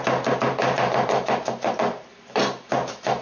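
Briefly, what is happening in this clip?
Kitchen knife chopping fresh herbs on a cutting board.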